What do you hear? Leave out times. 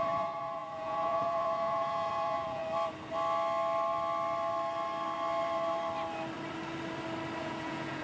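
Farm tour road train, a rubber-tyred tractor dressed as a locomotive, sounding its chord horn in three blasts, the last one longest, while its engine runs closer.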